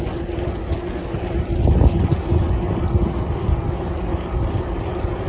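Bicycle riding along a tarmac road: wind rushing over the handlebar-mounted microphone and tyre rumble, with a steady hum and light rattling clicks. A louder rumble swells briefly about one and a half seconds in.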